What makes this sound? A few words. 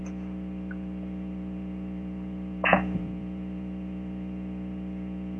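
hum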